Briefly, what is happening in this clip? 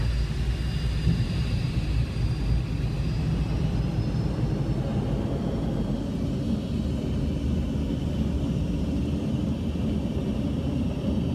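MD-88's rear-mounted Pratt & Whitney JT8D turbofan engines heard from inside the cabin: a loud, steady rumble with a high engine whine on top.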